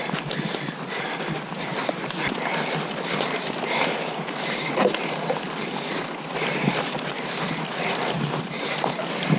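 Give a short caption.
Mountain bike ridden hard over rough trail, picked up by a camera on the rider.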